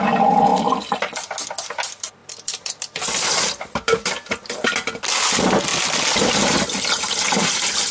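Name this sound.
tap water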